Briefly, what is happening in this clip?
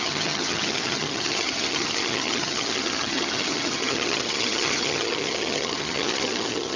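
Live steam model of ET&WNC No. 12 'Tweetsie' running steadily along the track, heard from just behind its cab: a continuous loud mix of the locomotive working and its wheels rolling on the rails.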